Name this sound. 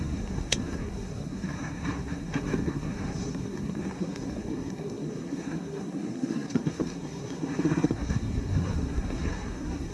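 wind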